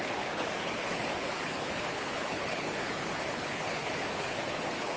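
Latefossen waterfall and the white-water river below it, rushing steadily.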